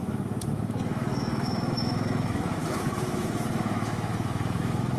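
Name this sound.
engine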